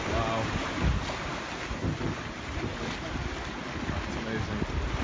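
Wind buffeting the microphone over the steady rush of choppy sea water around a sailing yacht underway.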